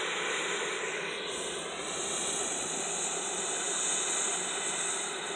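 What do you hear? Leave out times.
Sikorsky S-92A helicopter running on the ground with its rotors turning, a loud, steady rush of twin turboshaft turbine whine and rotor noise.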